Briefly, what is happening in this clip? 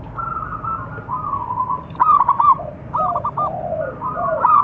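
Zebra dove (perkutut) cooing.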